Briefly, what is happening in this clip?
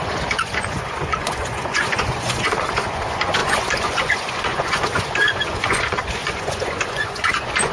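Choppy lake water lapping and slapping against a jetty: a steady wash broken by irregular sharp splashes and slaps.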